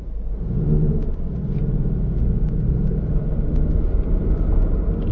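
A 2018 Ford Mustang GT's 5.0-litre V8 running as the car drives off, heard from inside the cabin: a steady low rumble that gets gradually louder.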